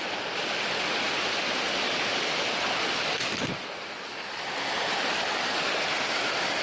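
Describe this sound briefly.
Shallow rocky stream running steadily, a continuous rush of water, with a few brief sharp knocks.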